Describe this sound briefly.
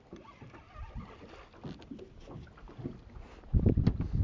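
Wind buffeting the microphone and water moving around a small boat, with scattered clicks and knocks while a fishing reel is cranked in against a hooked catfish.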